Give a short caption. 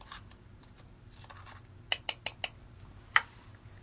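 A small metal tool scrapes and picks pressed eyeshadow out of plastic compacts, crumbling the powder. Light scratching is broken by scattered sharp clicks and taps.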